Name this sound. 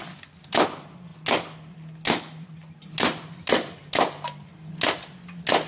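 paintball gun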